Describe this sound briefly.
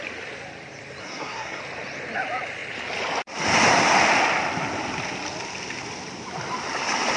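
Small sea waves breaking on a beach of rounded pebbles and washing back over the stones.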